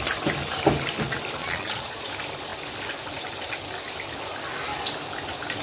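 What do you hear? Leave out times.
Vegetables bubbling in liquid in pots on the stove: a steady bubbling.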